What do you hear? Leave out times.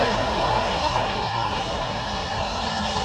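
Double-stack container freight cars rolling past, their steel wheels running steadily on the rails.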